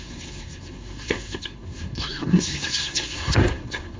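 Wet handling at a stainless steel kitchen sink: raw chicken offal and a foam meat tray worked over a steel bowl. A click about a second in, then a spell of wet splashy noise ending in a sharp knock about three and a half seconds in.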